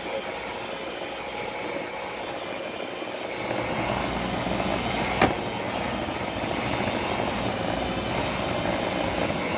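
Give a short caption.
Roomba robot vacuum running, a steady motor whir with a constant whine, broken by a few sharp knocks.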